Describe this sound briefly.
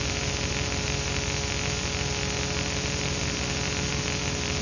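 Steady hiss with an electrical mains hum and its overtones, the noise of a silent film transfer.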